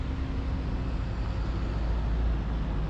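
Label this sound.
excavator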